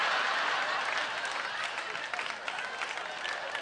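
Live audience applauding, loudest at the start and slowly dying down.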